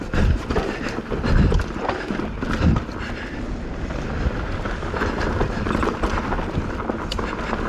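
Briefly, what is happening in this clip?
Mountain bike rattling over rocks.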